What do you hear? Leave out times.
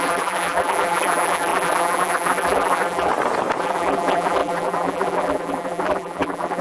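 Steady rushing road and wind noise of a vehicle moving through city streets.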